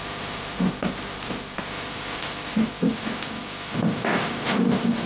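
A spoon stirring and scraping batter through a fine mesh steel strainer into a steel tin: a few sharp clicks and taps of the spoon against the mesh and rim, with soft wet swishes that come thicker near the end.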